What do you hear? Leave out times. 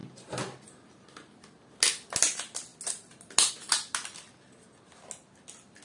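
A stiff clear plastic blister pack holding a laptop memory stick being cut open with scissors and pried apart. It gives irregular sharp clicks, snaps and crackles of the plastic.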